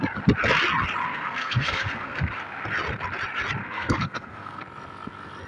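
Driving noise of a moving road vehicle: a steady rush of engine, tyres and wind, loudest in the first half, with irregular low thumps of wind on the microphone. A faint steady whine comes in about halfway through.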